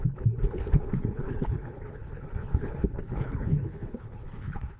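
Underwater swimming-pool sound picked up by a submerged action camera: a muffled low rumble with bubbles as a swimmer breathes out underwater, and a short sharp knock near the end.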